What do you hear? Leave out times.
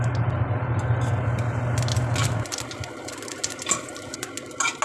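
Ghee sizzling steadily in a stainless steel pan over a low hum.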